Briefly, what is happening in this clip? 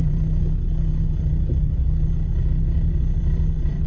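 Car idling at a standstill, heard from inside the cabin.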